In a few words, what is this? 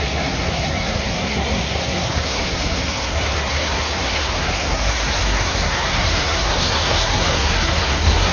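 traffic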